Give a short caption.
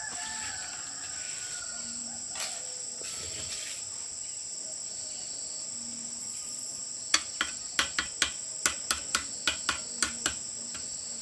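A brick trowel tapping and scraping on bricks and mortar as bricks are laid.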